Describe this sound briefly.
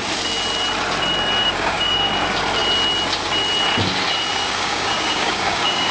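Heavy diesel tipper trucks and an excavator running.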